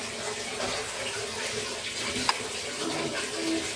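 Thick milk custard spooned onto pudding in a plastic cup: a faint, steady wet pouring sound, with a light click about two and a half seconds in.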